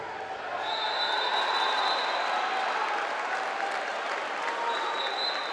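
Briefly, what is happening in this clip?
Handball bouncing on an indoor court floor under a murmur of spectators' voices.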